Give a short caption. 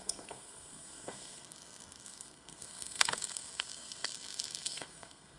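Clear protective plastic film being peeled off a new iPhone 11.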